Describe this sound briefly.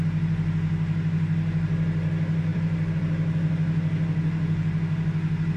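Daewoo microwave oven running while heating: a steady low hum.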